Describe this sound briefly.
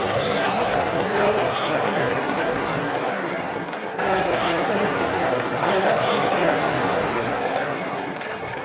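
Stadium crowd applauding and cheering.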